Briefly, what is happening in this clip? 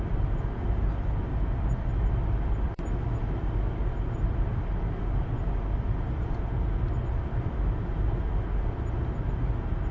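Steady road and engine noise inside the cabin of a Maruti Suzuki Baleno on the move, a low, even rumble.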